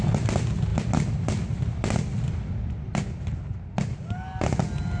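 Aerial fireworks display: repeated sharp bangs from bursting shells, a few each second, over a continuous low rumble.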